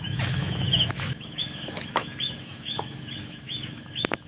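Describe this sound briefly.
Night-time outdoor ambience of calling animals: a steady high insect drone.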